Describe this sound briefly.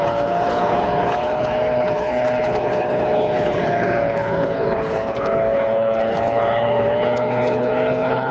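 Racing powerboat's outboard engine running hard on the water, a loud, unbroken engine note whose pitch slowly rises and falls with throttle and turns.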